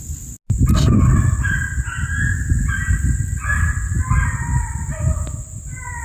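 Pack of beagles baying while running a rabbit, several hound voices overlapping in drawn-out calls at different pitches. A thump about half a second in is the loudest single sound.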